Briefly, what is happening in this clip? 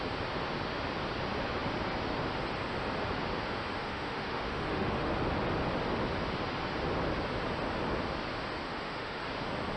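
Steady rushing airflow and propeller noise on the onboard camera of a large-scale model aircraft in flight, with a faint steady tone running underneath.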